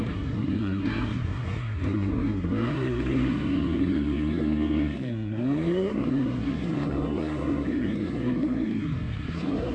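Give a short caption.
2019 Husqvarna FC350 four-stroke single-cylinder dirt bike engine under way, revving up and down as the throttle is closed and opened. The pitch falls and climbs back several times over the stretch.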